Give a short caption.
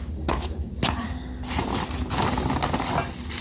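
Sharp clinks and knocks of hard objects being handled, irregular, a dozen or so, over a low steady hum.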